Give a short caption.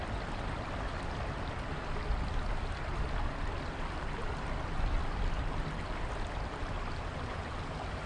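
Small stream waterfall: water spilling over rocks into a shallow pool with a steady splashing, babbling rush.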